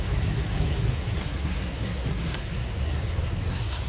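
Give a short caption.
Forest ambience: a steady high insect drone with a few short falling bird chirps over a low steady rumble.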